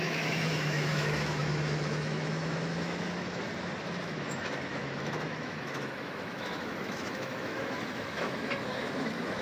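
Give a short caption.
Freight cars of a Norfolk Southern train rolling past close by: a steady rumble of steel wheels on rail with clickety-clack from the wheel sets.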